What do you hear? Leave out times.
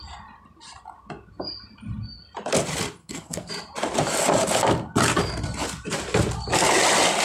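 Plastic blister packs of toys on card backings being handled. The clear plastic crinkles and rustles in irregular bursts, with knocks as the packs are set down against one another.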